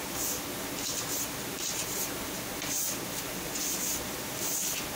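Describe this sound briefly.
Siamese cat's paws scratching and swiping at the desk mat around a glass food bowl in a run of short, faint, irregular scratches. This is the pawing cats do to cover up food they reject.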